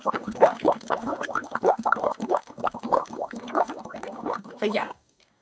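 Rapid bubbling, gurgling sound made of many short rising blips a second. It keeps going without a break for over five seconds, then stops.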